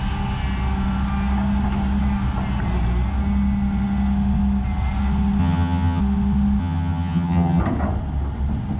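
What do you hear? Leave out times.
2006 Hyundai Robex 450LC-7 hydraulic excavator's six-cylinder diesel engine running steadily under load, with the whine of its hydraulic pumps as the boom, arm and bucket are worked and the upper structure swings.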